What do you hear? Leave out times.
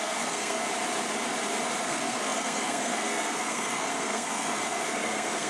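Vacuum cleaner motor hum mixed with white noise, running steady and unchanging as one continuous hiss with a faint whine in it.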